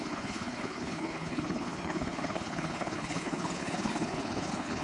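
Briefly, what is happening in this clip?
UH-60 Black Hawk helicopter running with its twin turboshaft engines and main rotor turning, a turbine whine over rotor noise that grows steadily louder as it runs up and departs.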